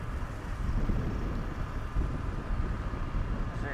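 Motor scooter riding along a city street: steady engine and road noise, with wind rumbling on the microphone.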